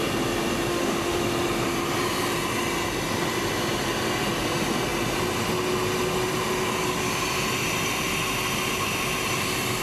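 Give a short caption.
Steady in-flight cockpit noise of a Panavia Tornado GR4: the rushing hum of airflow and its two RB199 turbofan engines, even and unbroken, with a faint held tone running through it.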